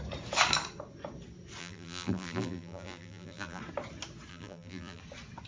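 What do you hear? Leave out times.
Light clicks, taps and scraping from handling a vintage chainsaw and a plastic fuel can spout while readying the saw for fuel.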